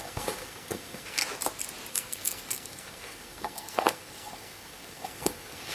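Lace bobbins clicking and tapping together as new pairs are hung over pins and laid down on a bobbin lace pillow: a scatter of light, irregular clicks, the loudest about three and a half seconds in and again a second and a half later.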